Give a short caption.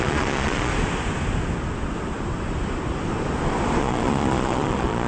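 Sea surf breaking and washing up a beach, with wind buffeting the microphone.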